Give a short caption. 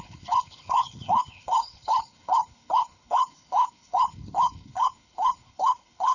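A bird calling.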